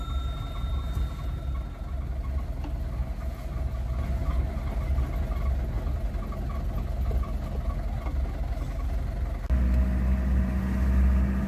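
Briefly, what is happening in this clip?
Engine of a heavily loaded truck running steadily on a steep downhill road.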